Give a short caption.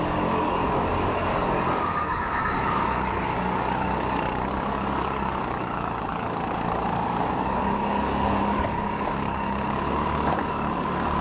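Sodi RT8 racing kart's engine running hard, heard close up on board, with its pitch rising and dipping as the throttle is worked through the corners.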